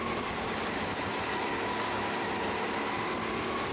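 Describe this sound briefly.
Go-kart engine heard from on board the kart.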